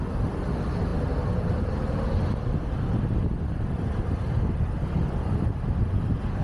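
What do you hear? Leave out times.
Steady city street traffic, cars and buses passing, heard from a moving bicycle, with wind noise on the microphone.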